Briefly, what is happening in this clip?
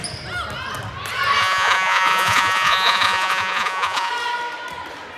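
Indoor volleyball play in a large, echoing gym: players shouting and calling out, with sharp ball hits and bounces on the hardwood floor.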